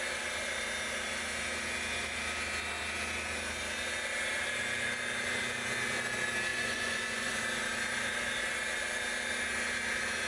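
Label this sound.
rotary buffer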